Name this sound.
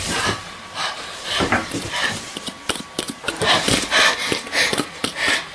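breathing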